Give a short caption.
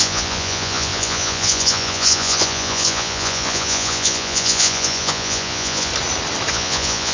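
Hands pressing and rolling softened thermoplastic pieces together on a paper-covered tabletop.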